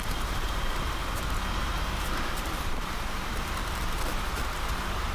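Steady low rumble with an even hiss over it, heard inside a pickup truck's cab.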